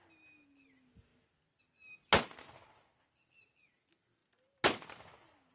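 Two rifle volleys fired into the air by a police guard of honour, about two and a half seconds apart. Each is a single sharp crack with a short echoing tail: a funeral gun salute.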